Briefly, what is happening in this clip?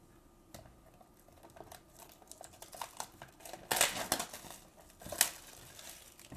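Hands tearing open a cardboard Panini Revolution trading-card hobby box and pulling out its foil-wrapped packs: scattered tearing, crinkling and light tapping.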